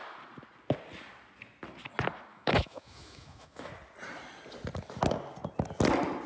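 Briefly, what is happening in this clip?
Drywall knife scraping and spreading joint compound over a wall patch in short, irregular strokes.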